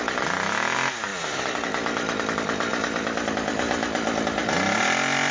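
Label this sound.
chainsaw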